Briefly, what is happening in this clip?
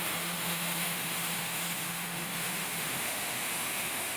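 Old combine harvester running while harvesting soybeans: a steady engine note over a broad mechanical noise. It grows louder as the machine draws near.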